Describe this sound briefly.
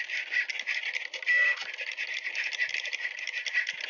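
Cricut Joy cutting machine cutting vinyl: its small motors whir and buzz with fast clicking as the blade carriage and mat shuttle back and forth.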